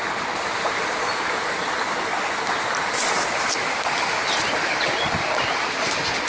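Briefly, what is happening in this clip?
Steady rush of running water.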